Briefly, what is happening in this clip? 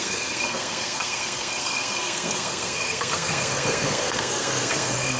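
Electric dust blower running in spells to clear thick dust from an old CRT TV's circuit board, a steady motor whine over the rush of air.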